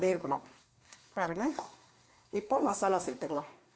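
Wooden spoon stirring a steel pot of vegetables frying in oil and masala, with a faint sizzle heard in the pauses between speech in Tamil.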